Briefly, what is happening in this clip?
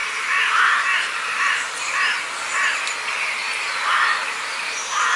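Forest bird ambience.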